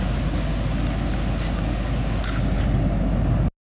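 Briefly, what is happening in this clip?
Thaco Forland FC950 4WD truck's diesel engine running hard as the log-laden truck climbs a dirt track: a loud, steady drone.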